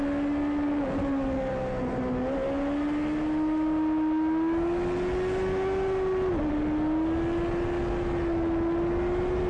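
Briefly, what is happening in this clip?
Honda CB650R's inline-four engine pulling hard, its pitch rising and falling as the throttle is worked through the bends.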